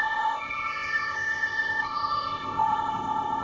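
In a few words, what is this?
siren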